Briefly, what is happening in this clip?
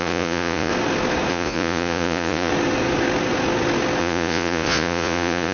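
Needle-nose pliers squeezing the small plastic retaining clips of a Bitaxe heatsink give scattered sharp plastic clicks and snaps, about eight in all.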